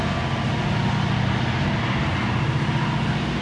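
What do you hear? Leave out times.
Engine running steadily at a constant speed: a low, even drone with a regular pulse and a faint steady hum above it, holding unchanged throughout.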